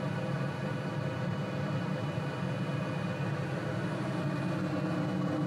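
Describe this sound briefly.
Trane commercial rooftop HVAC unit running in heating mode: a steady mechanical drone of its fans and firing gas burner.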